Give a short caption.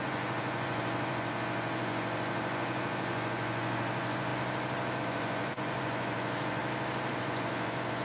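Steady running noise of a ship's engine-room machinery.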